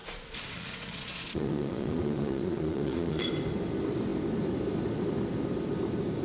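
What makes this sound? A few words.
forge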